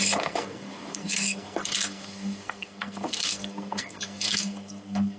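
Irregular clicks, crackles and rustles, several a second, over a steady low hum.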